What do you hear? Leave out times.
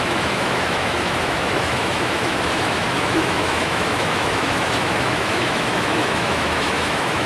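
Heavy rain falling steadily on wet paving, puddles and broad banana leaves, an even hiss with a few louder single drops.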